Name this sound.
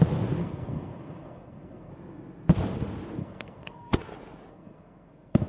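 fireworks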